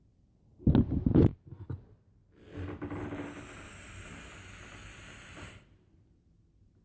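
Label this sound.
vape draw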